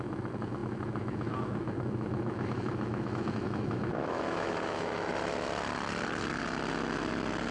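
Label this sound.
motorcycle engine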